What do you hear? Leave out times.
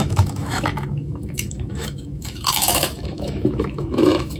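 Close-up mouth sounds of someone finishing eating: soft chewing and lip smacks.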